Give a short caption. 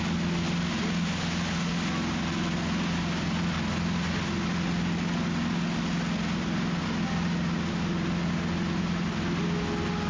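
A ship's engine drones steadily under the rushing hiss of the churning propeller wake and wind.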